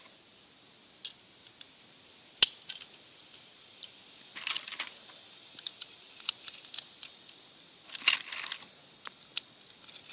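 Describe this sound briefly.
9mm cartridges pressed one at a time into a Kahr CW9's stainless steel magazine.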